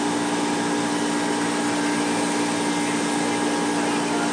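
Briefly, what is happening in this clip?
Gravity-feed air spray gun hissing steadily as it lays on a coat of paint, over a steady mechanical hum.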